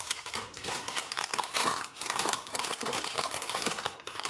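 Plastic food packets crinkling and rustling as they are handled and wiped down with a wet wipe: a dense, irregular run of crackles.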